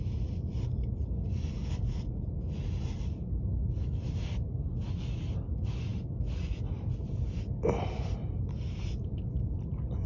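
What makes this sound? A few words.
hair brush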